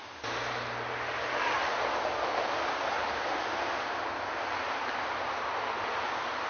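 Street traffic noise, a loud, steady rush that starts abruptly about half a second in and swells a little about two seconds in.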